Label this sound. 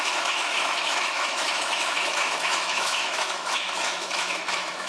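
applause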